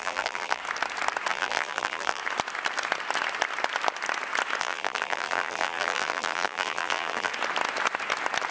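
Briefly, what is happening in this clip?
A large audience applauding in a concert hall, steady dense clapping.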